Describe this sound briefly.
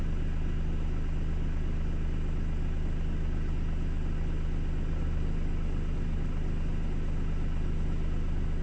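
Scania 410 truck's diesel engine idling steadily, a low even hum.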